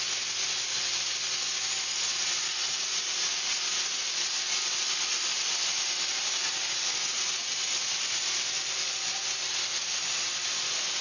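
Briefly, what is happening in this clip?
Steady, loud mechanical hiss with a thin high whine running through it, typical of machine-shop equipment running.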